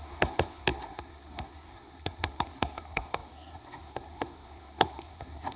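Stylus tip tapping and clicking on a tablet's glass screen while handwriting, in irregular sharp clicks about three a second, over a faint steady low hum.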